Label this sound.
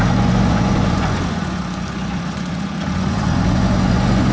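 backhoe loader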